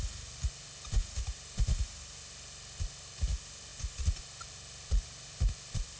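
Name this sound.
microphone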